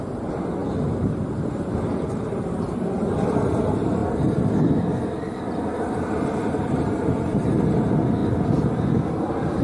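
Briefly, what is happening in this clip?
Vehicle engine noise from outside, a continuous rumble that swells and fades.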